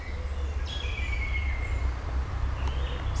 bergisch gladbach, sand, gang durch waldlaub
soundmap: bergisch gladbach/ nrw
kleines waldstück in sand, tiefes laub und lehmboden, dichtes laubblätterdach, zahlreiche vogelstimmen im blattdachecho, nachmittags
project: social ambiences/ listen to the people - in & outdoor nearfield recordings